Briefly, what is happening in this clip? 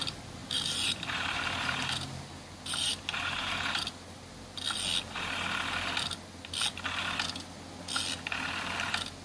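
Rotary telephone dial being pulled round and let go again and again as a phone number is dialed digit by digit.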